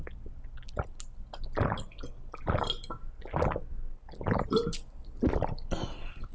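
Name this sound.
swallowing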